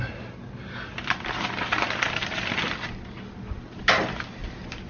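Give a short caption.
Handling noise.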